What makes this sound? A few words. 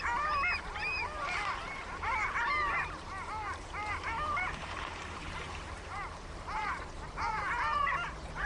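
goose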